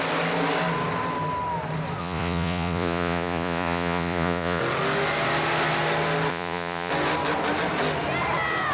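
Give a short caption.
Monster truck engines revving hard, rising and falling in pitch, echoing around a stadium, with voices over them.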